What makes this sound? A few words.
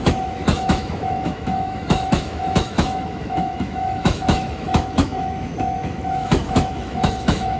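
level crossing bell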